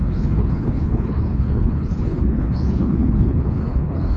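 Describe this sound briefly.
Small birds calling in short, high, repeated notes over a steady low rumble.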